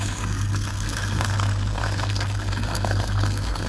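Hot water from a kettle pouring in a steady stream into a stainless steel bowl, filling it, over a steady low hum.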